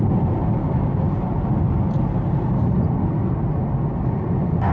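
Steady road and engine noise inside a moving car's cabin. It gets louder near the end.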